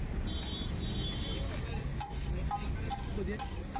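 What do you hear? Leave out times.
Butter sizzling as it melts on a hot flat griddle.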